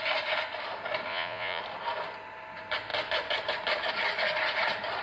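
Wire coil whisk stirring custard cream in a stainless steel saucepan, a faint rapid scraping and tapping against the pan that eases off briefly about two and a half seconds in. The custard is being stirred constantly as it heats toward thickening, so that it doesn't burn.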